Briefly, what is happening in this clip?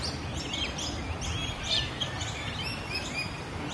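Many wild birds chirping and calling at once, a busy chorus of short, high chirps over a low rumble of wind or handling noise on the microphone.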